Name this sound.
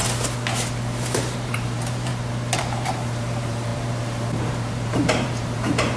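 brake bleeding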